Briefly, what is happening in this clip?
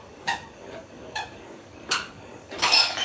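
Stainless-steel kitchen utensils on a floor knocking and clinking as a toddler handles them: scattered sharp clinks.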